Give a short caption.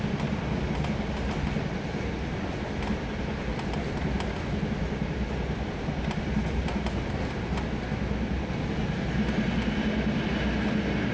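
A passenger train running along the line, heard from inside a carriage: a steady rumble of wheels on rails with many sharp clicks.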